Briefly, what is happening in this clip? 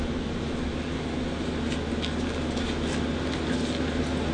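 Steady low hum of kitchen machinery.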